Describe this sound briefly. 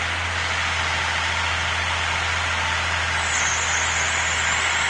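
Fendt 712 tractor's diesel engine running steadily while pulling a rotary power harrow and seed drill across the field, growing slowly louder as it approaches.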